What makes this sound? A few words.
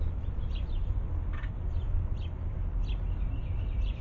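sparrow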